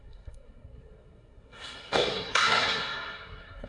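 A sword swishing: a loud rushing swish begins about halfway in, with a sharper edge partway through, then fades away over the next second or so.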